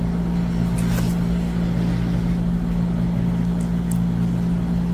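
Steady low machine hum with one constant pitch, with faint light ticks about a second in and again about four seconds in.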